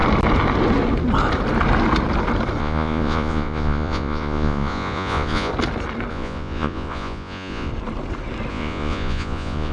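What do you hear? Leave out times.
Mountain bike riding down a loose-stone gravel singletrack: tyres crunching over the stones and the bike knocking and rattling over bumps, with wind noise on the handlebar-mounted microphone.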